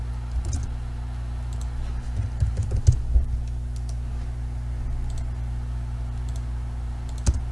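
Scattered computer keyboard keystrokes and mouse clicks, a few at a time, over a steady low hum.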